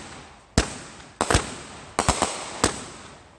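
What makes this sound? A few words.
fireworks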